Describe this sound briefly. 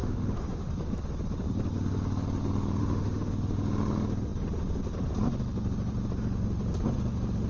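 Harley-Davidson FLHT Twin Cam V-twin with a Vance & Hines Pro Pipe exhaust, heard from the rider's seat at highway speed.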